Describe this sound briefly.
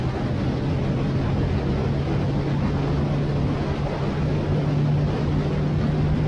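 Motorcycle engine running steadily at cruising speed.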